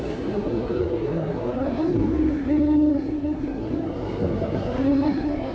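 Bobsled roller coaster car rolling slowly along its trough track into the station at the end of the ride, with a steady rumble and a low whine from the wheels that rises and falls in pitch.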